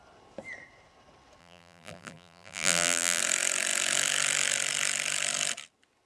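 Portable angle grinder run for about three seconds, cutting through the horse-fence rail at its end, then stopping abruptly. A few light clicks of handling come before it.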